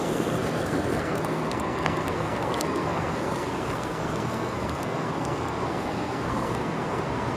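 Steady rushing of flowing river water, with a couple of faint clicks about one and a half and two and a half seconds in.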